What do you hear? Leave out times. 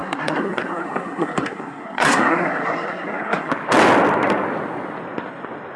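Explosions from bombardment.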